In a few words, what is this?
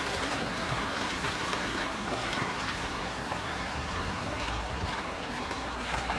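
pool overflow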